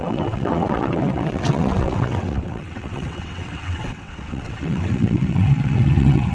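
Wind buffeting the microphone, a gusting low rumble that eases about three seconds in and swells again near the end.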